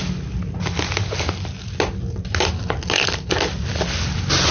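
Plastic bubble wrap crinkling and rustling as it is pulled off and bunched by hand, with irregular sharp crackles.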